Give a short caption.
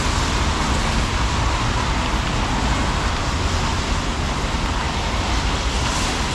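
Steady outdoor street ambience.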